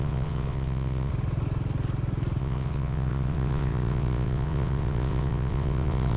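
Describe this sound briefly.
A small engine running steadily at an even speed, a low continuous hum with no change in pace.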